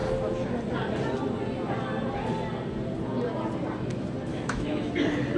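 Indistinct voices chattering in a large indoor arena, with a single sharp click about four and a half seconds in.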